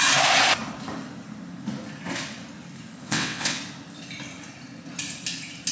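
Water pouring from a plastic filter pitcher into a water bottle, with a few light knocks as the pitcher and bottle are handled. A short, loud rushing noise fills the first second.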